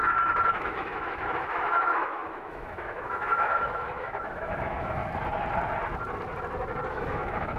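Blizzard wind gusting hard: a steady roar with a high whistle that comes and goes, easing briefly about two seconds in, with wind buffeting the microphone.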